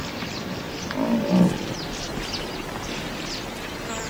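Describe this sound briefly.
Wild savanna sound over a steady background hiss: a couple of low, soft grunts from a large animal.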